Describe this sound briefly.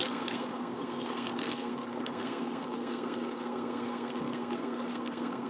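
Soft handling sounds: a cotton drawstring dust bag rustling as a metal chain strap is lifted out of it and set down on carpet, with scattered light rustles and faint chain clinks. A steady low hum runs underneath.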